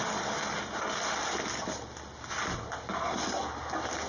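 Brown paper parcel being unwrapped by hand: paper and bubble-wrap packaging crinkling and rustling, with scattered small crackles.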